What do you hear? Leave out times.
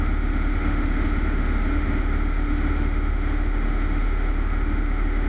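Single-engine Cessna's piston engine and propeller running with a steady, unchanging drone in flight.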